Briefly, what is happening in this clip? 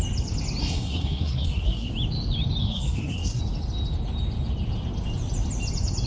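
Birds singing over a steady low rumble.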